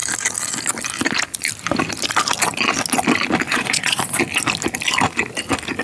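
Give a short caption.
Eating jjamppong: noodles and seafood slurped from spicy broth, with wet chewing and lip smacks in quick succession.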